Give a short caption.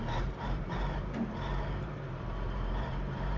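Heavy-duty wrecker tow truck's diesel engine idling with a steady low hum.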